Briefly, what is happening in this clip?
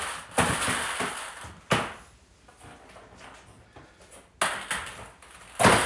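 Irregular knocks, taps and clatter in a small wooden room.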